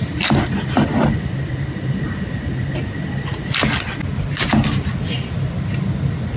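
Chef's knife slicing okra on a plastic cutting board: about seven sharp taps of the blade striking the board, in three small groups with pauses between.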